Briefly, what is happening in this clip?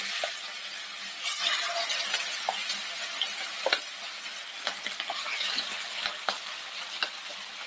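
Marinated chicken pieces frying in hot coconut oil in a pan, a steady sizzle with small pops and spatters as pieces are added.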